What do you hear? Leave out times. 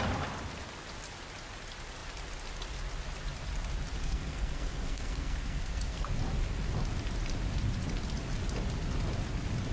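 Heavy rain falling steadily on paving with thunder rumbling underneath.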